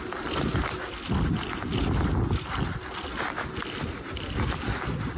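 A bicycle being ridden at speed, with wind buffeting the microphone in uneven low gusts and scattered light clicks and rattles from the bike.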